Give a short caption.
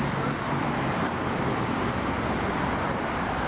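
Large diesel fire engine running steadily, a dense engine and traffic noise.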